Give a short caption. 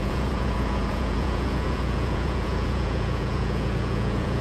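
John Deere 6430 tractor's diesel engine idling steadily, an even low hum with no change in speed.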